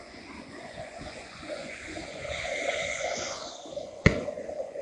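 Waterfall pouring into its pool, a steady rush of water, with one sharp click about three and a half seconds in.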